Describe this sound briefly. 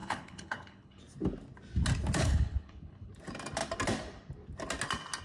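Irregular small clicks, taps and plastic rustles as little tied plastic trash bags are picked up and set down on a wooden floor beside a toy garbage truck, in two busy spells with quiet between.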